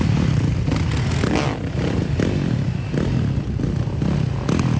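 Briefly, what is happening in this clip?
Several dirt bikes and sport quads running together in a dense engine din, revs rising and falling.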